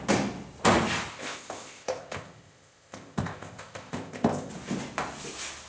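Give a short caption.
Irregular knocks, taps and thumps of hands and dough pieces on a stainless steel work table and sheet-metal baking trays as bread dough is divided and set out on the trays.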